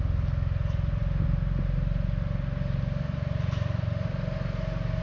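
Machinery running steadily: a low, even drone with a constant thin whine above it.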